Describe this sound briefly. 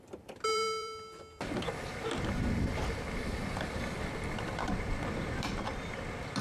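Gas station forecourt noise with passing traffic, broken by sharp clicks and knocks as a fuel pump nozzle is lifted from the pump and fitted into a car's filler neck.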